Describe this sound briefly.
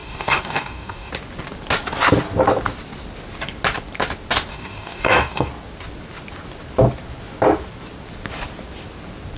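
A deck of oracle cards being shuffled and handled in the hands: irregular snaps and slaps of the cards, about a dozen in all.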